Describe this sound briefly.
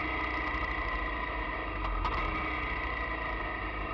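Motorcycle engine running while riding.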